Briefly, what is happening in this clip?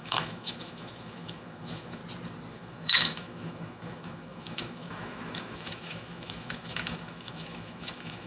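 Sharp knocks.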